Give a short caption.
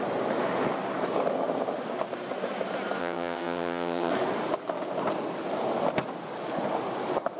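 Skateboard wheels rolling over street pavement, a continuous gritty rumble with a few sharp clacks over cracks.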